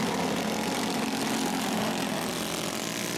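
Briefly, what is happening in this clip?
A pack of alcohol-burning racing kart engines running at race speed.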